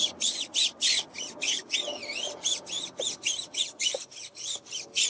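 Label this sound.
tire brush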